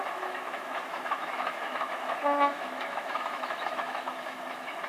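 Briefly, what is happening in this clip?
English Electric Class 37 diesel locomotive 37688 hauling a train of coaches past, its V12 engine running steadily over rattling wheels.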